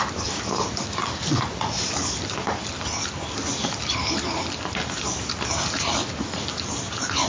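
Beagle gnawing a chew stick: crunchy bites and clicks for about three seconds, then only an occasional click.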